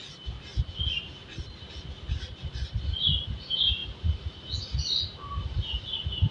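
A pencil shading on drawing paper: soft repeated strokes and light knocks against the drawing surface. Small birds chirp in the background several times, from about a second in, over a faint steady high tone.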